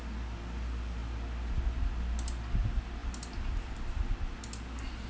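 A handful of sharp computer mouse clicks, spaced a second or so apart, over a low steady hum on the microphone.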